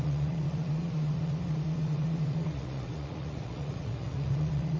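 Steady low electrical hum with an even hiss underneath, dipping slightly in level about two seconds in; no other sound stands out.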